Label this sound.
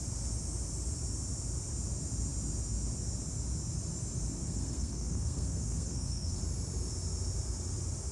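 insects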